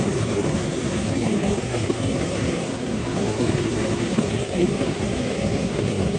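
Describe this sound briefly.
Shallow stream running over stones: a steady rush of water.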